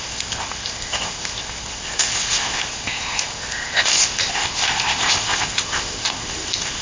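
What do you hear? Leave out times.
A man eating boiled snails by hand: irregular small clicks and cracks of the shells being handled and picked open, with eating sounds at the mouth.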